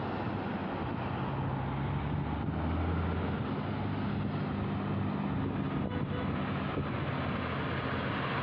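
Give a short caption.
Passing heavy road traffic: diesel dump trucks and a Peterbilt semi hauling a loaded flatbed pull by with their engines running over tyre noise.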